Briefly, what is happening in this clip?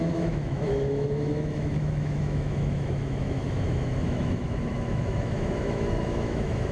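Sport bike engine running at highway speed, its pitch rising and falling several times as the throttle is worked, over a steady rush of wind and road noise.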